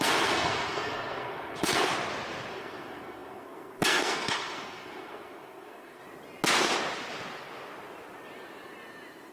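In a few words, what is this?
fireworks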